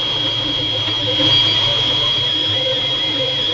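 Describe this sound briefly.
FDM 3D printer running mid-print.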